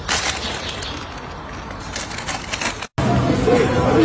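Low outdoor background noise with a few brief rustles or clicks, then an abrupt cut near the end to the murmur of people talking at café tables.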